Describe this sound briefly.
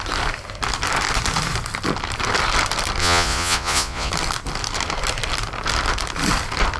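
Clear plastic bag crinkling and rustling as it is handled and worked down over a potted plant: a continuous run of irregular crackles.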